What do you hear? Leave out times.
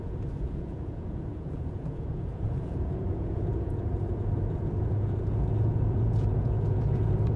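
Steady road noise inside a Chevy Impala's cabin: engine and tyres rumbling low on wet pavement.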